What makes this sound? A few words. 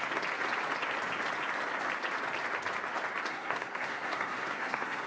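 applause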